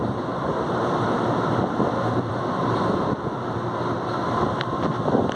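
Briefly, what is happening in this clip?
Steady roar of the ambience on an underground metro platform with no train in the station.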